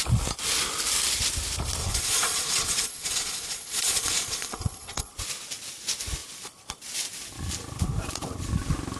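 African lions growling low during mating, the growls growing louder near the end as the male mounts the lioness. A few sharp clicks in the middle.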